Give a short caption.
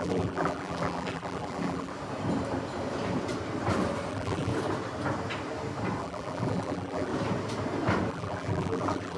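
Triple-expansion steam pumping engine running, a steady mechanical clatter with repeated knocks from its crossheads and motion work.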